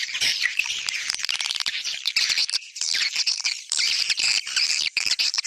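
Swiftlet lure recording: a dense, continuous chatter of many swiftlets twittering and chirping in rapid, high-pitched calls. It is the kind of call track played through speakers at a swiftlet house to draw the birds in to nest.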